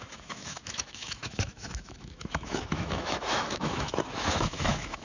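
Cardboard box and paper inserts being handled as the box is opened: rustling and crinkling with many scattered taps and knocks, busiest near the end.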